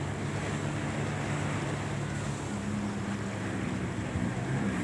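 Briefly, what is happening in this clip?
Low steady drone of ship engines from a container ship and its pilot boat passing close offshore, over wind on the microphone and waves washing on rocks.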